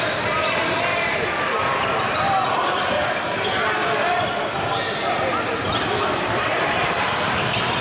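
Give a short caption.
Basketball game in a large gym: a ball bouncing on the hardwood court amid players' footwork, over steady crowd chatter and shouts that echo in the hall.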